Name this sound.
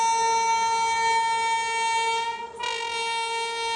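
train horn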